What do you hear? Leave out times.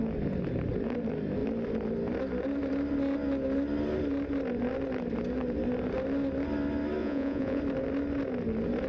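Cross kart's Kawasaki ER-6 parallel-twin motorcycle engine heard from the cockpit, driven hard on a dirt track. Its note rises and falls continually as the driver accelerates, shifts and lifts off.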